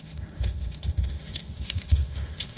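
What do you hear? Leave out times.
Light, irregular metallic clicks and rattles of small screws and a bearing retainer plate being handled and lifted off a Ford 3G alternator's case.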